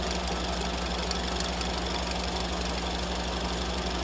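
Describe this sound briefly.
Steady machine hum with an even running rattle that does not change, and a few faint ticks.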